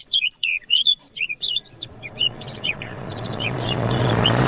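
Birds chirping in quick short calls. From about one and a half seconds in, a low drone with a rising rush grows steadily louder as a truck approaches, and the birdsong fades under it.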